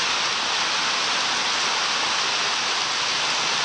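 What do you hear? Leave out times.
Heavy rain falling.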